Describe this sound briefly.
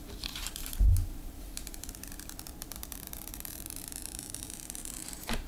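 The white protective paper cover being peeled off an iPhone 12 Pro's screen.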